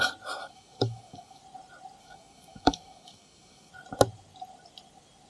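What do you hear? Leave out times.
Underwater recording: a handful of sharp clicks and knocks over a faint steady hum.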